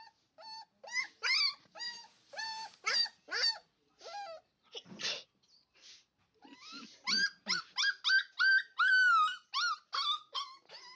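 Dog giving a run of short, high-pitched yelps and whines, two or three a second. After a brief pause the calls come back higher, longer and more drawn out, some falling in pitch.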